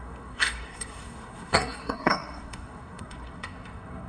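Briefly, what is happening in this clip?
Sharp metal clinks and taps as a steel pin and clip are handled and fitted into the galvanised steel brackets of a forklift sweeper broom frame.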